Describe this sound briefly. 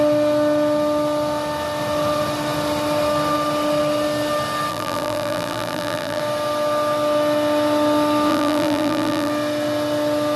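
CNC router spindle running at a steady whine while its bit cuts grooves into a wooden door panel.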